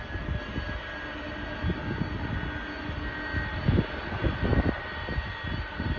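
Boeing 767 twin-engine jet airliner, with its jet engines whining steadily at a distance, over an uneven low rumble.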